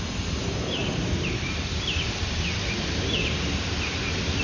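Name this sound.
bird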